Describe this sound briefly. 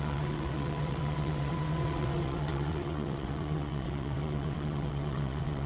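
Kubota SVL75-2 compact track loader's diesel engine running steadily with a low drone while the machine works. A few sharp knocks cut through it.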